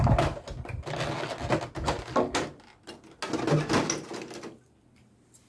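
Packaging of a perfume and body lotion set being handled and unpacked: a quick run of rustles and clicks that stops about four and a half seconds in.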